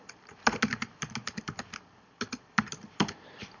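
Typing on a computer keyboard: runs of quick keystrokes with a brief pause about two seconds in, then another run.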